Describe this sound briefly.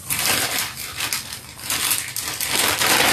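Plastic bubble wrap and packing material crinkling and rustling as hands rummage through a cardboard box, in irregular crackly bursts.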